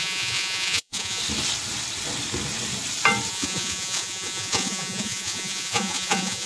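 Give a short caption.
Canned tuna with garlic and onion sizzling steadily in hot oil in a frying pan while a wooden spoon stirs and scrapes it, cooking the oil down.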